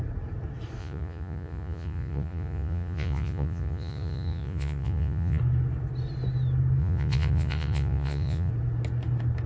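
Scattered light clicks and taps, and a short high chirp about every two seconds, over a low steady hum.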